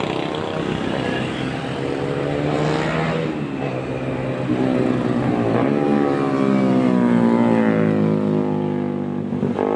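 Motorcycle engines passing at speed through a hairpin bend, their pitch rising and falling several times as each one accelerates through and goes by.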